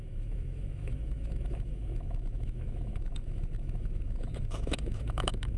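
Ford Fiesta engine and road noise heard inside the cabin as the car drives up a winding road: a steady low drone. A few sharp clicks or knocks come near the end.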